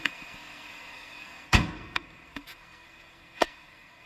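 The hood of a Nissan Versa hatchback slammed shut: one loud slam a little under two seconds in, with several lighter clicks and knocks before and after it.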